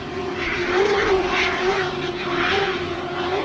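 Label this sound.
engine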